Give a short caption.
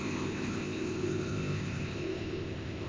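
Tata BS6 tipper truck's diesel engine running as the truck drives off and climbs a slope, growing steadily fainter as it moves away.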